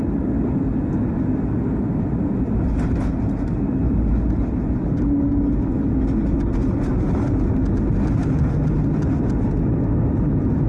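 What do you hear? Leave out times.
Cabin noise of an Airbus A320neo with geared turbofan engines on final approach: a steady rush of engine and air.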